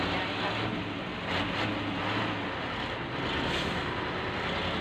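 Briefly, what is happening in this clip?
Amphibian truck's engine running as the truck drives along, a steady engine drone with road noise, heard from inside the open cab.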